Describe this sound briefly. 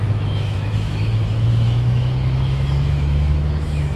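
A roosting colony of flying foxes chattering and squabbling.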